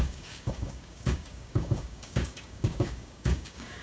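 Small clear-block stamp tapped on an ink pad and pressed onto cardstock over and over: light, uneven taps, about two a second.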